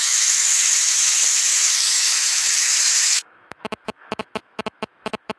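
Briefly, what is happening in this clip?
Chicken pieces deep-frying in hot oil, with a loud, steady sizzle.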